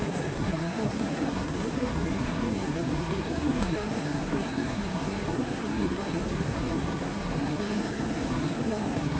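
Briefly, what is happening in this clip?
A five-bell church peal tuned in E-flat (the Italian 'concerto'), rung by rope, with all five bells sounding together in a continuous, overlapping ringing. The bells were cast by Pruneri of Grosio in 1892 and 1900 and by Ottolina of Seregno in 1951.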